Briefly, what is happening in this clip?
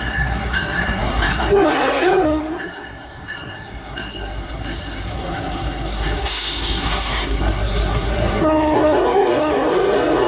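Norfolk Southern C44-9W diesel locomotive's air horn sounding the grade-crossing signal of two long blasts, a short one and a long one, over the low rumble of the freight's diesels as it approaches.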